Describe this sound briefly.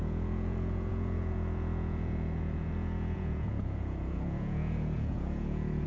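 2022 CFMOTO CForce 600 ATV's single-cylinder engine running at low revs with a fine, even pulsing.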